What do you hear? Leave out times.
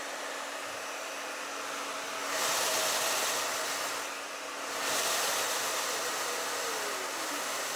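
Handheld hair dryer blowing, a steady rush of air with a low hum, swelling louder a few times as it swings closer.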